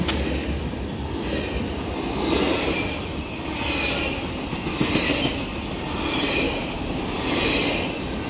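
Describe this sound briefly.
Double-stack container freight train rolling past close by.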